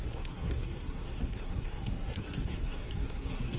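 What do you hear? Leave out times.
Carraro 062 road bike's thin tyres rolling over a loose gravel and dirt track: a steady rumble of crunching stones, with scattered sharp clicks and rattles from the bike jolting over the rough surface.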